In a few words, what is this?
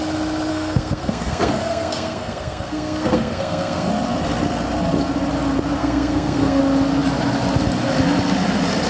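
track loader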